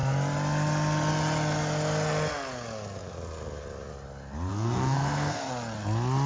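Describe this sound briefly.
Two-stroke engine of a 1990s USA-made hedge cutter, revved up and dropped back to idle over and over while its blades trim a bush, the pitch rising and falling with each burst.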